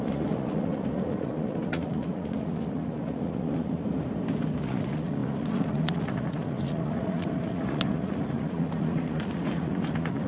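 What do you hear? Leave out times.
Steady drone of a coach's engine and tyres heard from inside the cabin as it drives, with occasional small rattles and clicks.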